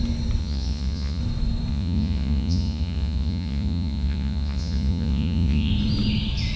Soundscapes > Nature
AMBForst-Summer Mammoth Cave National Park, Early Morning Forest, 6AM QCF Mammoth Cave Sony M10
A Forest in Mammoth Cave National Forest, Summer, Early Morning, 6AM, birdsong, gunshot, critters